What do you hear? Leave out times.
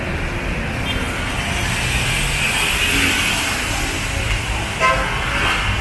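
Street traffic: vehicle engines and tyres giving a steady low rumble.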